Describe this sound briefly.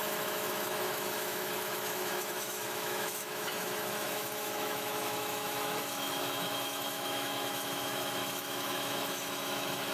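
Marvel 81A10 automatic-feed vertical bandsaw running under power on a test run: a steady machine whine made of several tones over a hiss.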